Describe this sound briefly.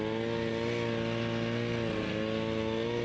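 A small petrol engine running continuously, its pitch rising and falling smoothly again and again as the throttle and load change.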